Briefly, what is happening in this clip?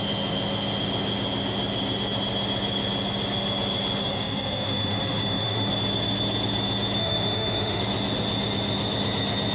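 Candy Smart washing machine on a 1400 rpm spin cycle, its drum motor giving a high whine that climbs slowly in pitch as the drum speeds up, over a steady low hum.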